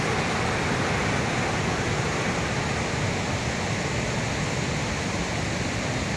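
Steady rushing of a mountain river in full flood, its muddy water running far above the danger mark.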